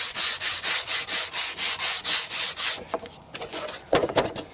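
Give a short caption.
Hand sanding a wooden board's edges with a sanding block.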